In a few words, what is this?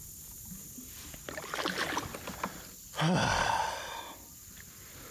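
human groan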